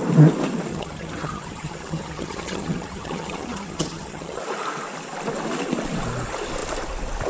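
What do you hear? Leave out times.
Inflatable PVC boat being hauled over a beaver dam of sticks.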